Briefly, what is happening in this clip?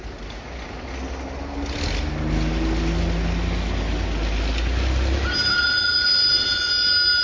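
Sulzer-engined CFR Class 60 (060-DA) diesel-electric locomotive hauling a freight train slowly.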